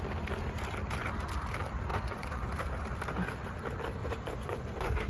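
Kick scooter wheels rolling over rough asphalt: a low steady rumble with many small scattered clicks and ticks.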